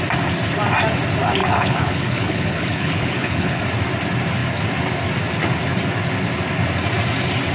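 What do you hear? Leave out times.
Ground spice paste sizzling as it fries in oil in a wok, stirred and scraped with a wooden spatula.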